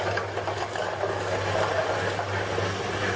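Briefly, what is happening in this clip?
Bottle counting and filling line running: a steady machine hum from the conveyor and counting machine.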